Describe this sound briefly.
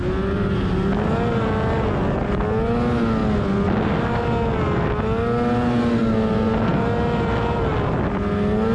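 Polaris Pro RMK 800 snowmobile's two-stroke twin engine through a GGB mountain can exhaust, revving up and down over and over as it pushes through deep powder snow.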